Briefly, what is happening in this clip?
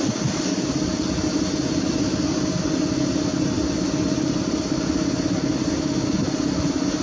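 PKP EP07 electric locomotive standing still with its auxiliary machinery humming steadily.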